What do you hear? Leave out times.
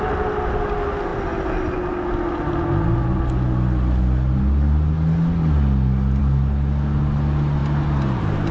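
Electric motor of a fat-tire e-bike whining steadily while riding.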